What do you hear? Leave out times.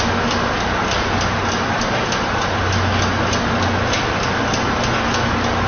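Smiths mechanical stopclock running, with rapid, even ticking over a faint low hum.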